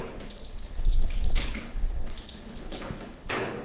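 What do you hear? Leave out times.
Liquid running from a tap and hose and splashing into a stainless steel brewing vessel, with some clatter from handling the fittings.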